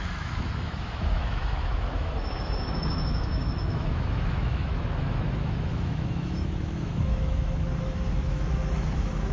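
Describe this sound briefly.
Road traffic heard while riding a motorcycle taxi: a steady low rumble of engine and road noise.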